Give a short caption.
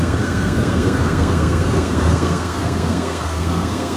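Small boat's outboard motor running steadily as the boat cruises, with water and wind noise.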